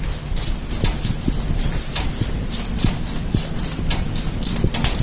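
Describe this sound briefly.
Wet minced meat and rice being shaped by hand into meatballs: quick soft pats and squelches as the mixture is patted between the palms.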